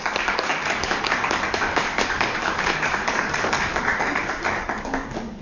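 Audience applauding, a dense patter of many hands clapping that dies away near the end.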